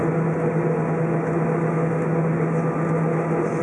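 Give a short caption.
Steady cabin noise of an Airbus A320 taxiing after landing: the idling engines and cabin air make a constant hum with several held tones, broken only by a few faint ticks.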